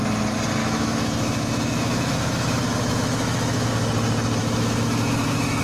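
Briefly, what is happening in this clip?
Heavy tractor-trailer truck's diesel engine labouring at low revs up a steep climb under a full load.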